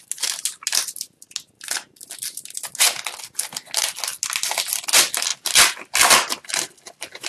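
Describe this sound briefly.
A stack of Upper Deck hockey trading cards handled and shuffled through by hand: a run of short, crisp rustles, slides and snaps as cards are pulled from the back to the front, with short pauses between.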